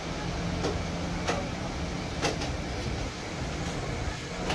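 Steady low rumble of busy street traffic, with a few sharp clicks scattered through it.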